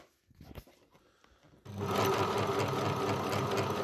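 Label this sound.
sewing machine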